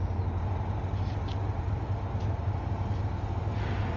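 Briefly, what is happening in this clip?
Battery-electric rail car mover moving a passenger train.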